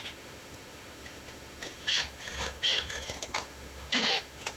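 Scissors snipping through cardstock: a series of faint, short cuts starting about two seconds in.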